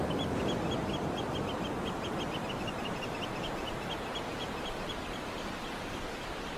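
Outdoor ambience with a small creature chirping rapidly and evenly, about five short high chirps a second, over a faint steady hiss.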